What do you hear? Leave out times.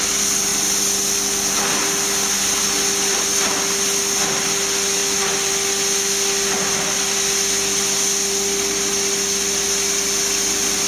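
Electric foam shredder running steadily as foam blocks are fed in: a constant motor hum under a strong, airy hiss.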